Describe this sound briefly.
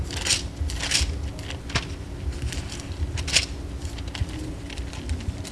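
Pages of a Bible being turned by hand.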